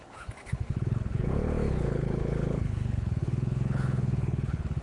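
Motorcycle engine starting about a second in, revving up once, then idling steadily.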